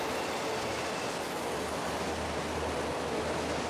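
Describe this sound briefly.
Freight train of autorack cars passing close by at speed: a loud, steady rush and rumble of steel wheels on rail with clickety-clack, and brief high-pitched wheel squeals a few times.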